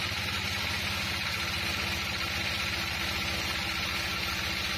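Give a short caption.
Band sawmill running steadily, its blade cutting lengthwise through a large trembesi (rain tree) log.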